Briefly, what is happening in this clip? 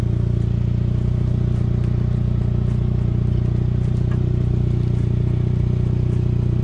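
2002 Saab 9-3 engine idling steadily, heard from underneath at the exhaust, running solid and quiet: the patch on the rusted-through center exhaust pipe is holding, with no exhaust heard escaping.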